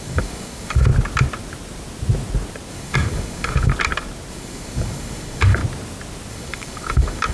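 Irregular, sharp clicks and light knocks, some with a dull thud beneath, coming in small clusters about a second apart.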